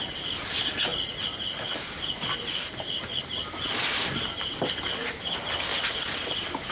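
Crickets chirping in short, evenly repeating pulses, with a few faint clicks and taps scattered through.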